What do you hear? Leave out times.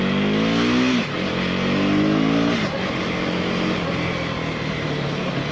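KTM Duke 250's 249 cc single-cylinder engine accelerating through the gears.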